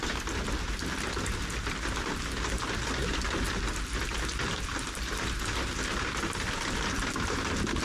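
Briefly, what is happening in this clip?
Steady rain falling.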